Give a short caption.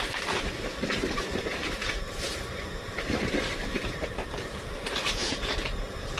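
Handling noises.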